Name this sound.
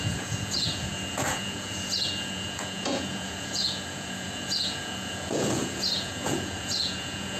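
bird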